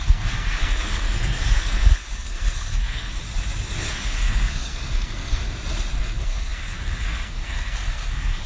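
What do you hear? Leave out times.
Wind buffeting an action camera's microphone together with a snowboard hissing and scraping over packed snow as it carves downhill.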